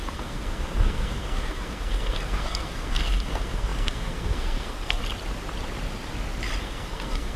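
Double-bladed paddle strokes on an inflatable canoe: short splashes and drips every second or so as the blades dip in and lift out of the water, over a steady low rumble.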